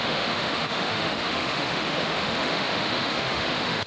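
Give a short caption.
Steady rush of a tall tiered waterfall, Ravana Falls, water pouring down its rock steps.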